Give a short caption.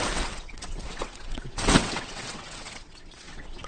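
Water pouring and trickling.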